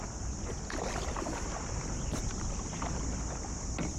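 Stand-up paddle strokes in the water: splashing and dripping, with wind rumbling on the microphone. Two sharp knocks, about two seconds in and near the end.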